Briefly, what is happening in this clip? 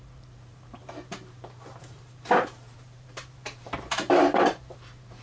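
A handful of short knocks and clatters of things being handled on a workbench.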